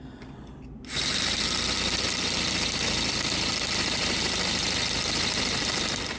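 Paper boxer twin air engine running on compressed air: a fast, even hissing chuff of air puffs through its valves. It cuts out just after the start and picks up again about a second in, running steadily until just before the end.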